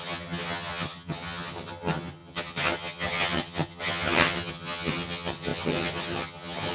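Thin wrapping paper crinkling and rustling in irregular bursts as hands fold it back from inside a cardboard shoebox.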